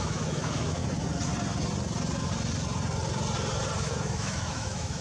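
Steady low rumble of an engine running, with a few faint clicks on top.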